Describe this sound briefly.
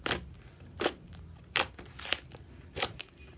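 Thick slime of clay and old lipstick mixed into clear slime, squeezed and pressed by hand, giving irregular sharp pops and crackles.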